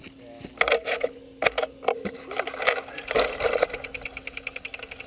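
Knocks, scrapes and rustles of a helmet-mounted action camera being jostled as its wearer moves on the ground, with a run of sharp knocks between about one and four seconds in.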